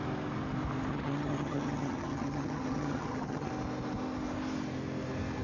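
Car engine running steadily at speed, with road and wind noise.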